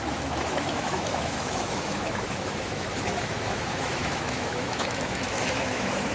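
Calm sea water washing and lapping against a rocky shoreline, a steady wash of water noise.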